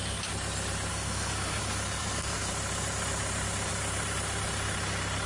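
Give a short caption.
Mahindra compact tractor's diesel engine running steadily as the tractor drives with a load on its front loader.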